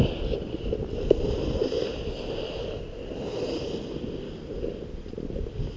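Skis hissing and scraping over snow, swelling and fading every couple of seconds, with wind rushing over the microphone.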